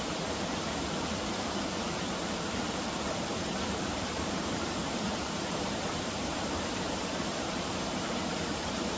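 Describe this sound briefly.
Rain-swollen mountain stream rushing and cascading over rocks: a steady rush of white water.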